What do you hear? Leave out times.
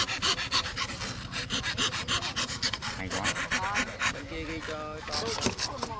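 Hand fret saw cutting out script lettering from a thin board of gáo vàng (yellow cheesewood), its fine steel blade rasping through the wood in quick, even strokes.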